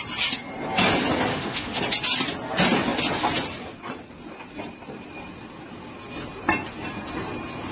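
Forge noise around a red-hot forged railway wheel blank. In the first half there are bursts of hissing as smoke and dust blow off the hot steel. Then comes a steadier low rumble with one sharp knock about six and a half seconds in.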